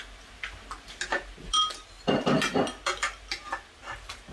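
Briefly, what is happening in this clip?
Utensils clinking and tapping against dishes during a meal: an irregular scatter of light clicks, a couple of them ringing briefly.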